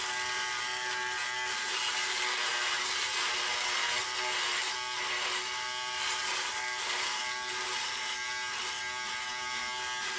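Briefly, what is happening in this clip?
Remington Wetech PF7580 foil shaver running with a steady buzz while shaving stubble.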